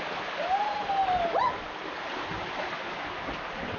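Shallow stream water rushing steadily down a narrow rock chute, with a brief rising squeal about one and a half seconds in.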